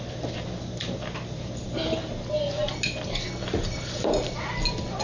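Chopsticks clicking and clinking against a plate and the electric hotpot as noodles are picked up: scattered sharp clicks, the loudest about four seconds in, over a low steady hum.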